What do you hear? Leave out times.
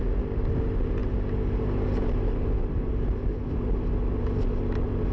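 Motorbike engine running at a steady cruise, heard from the rider's seat with wind rumble on the mic.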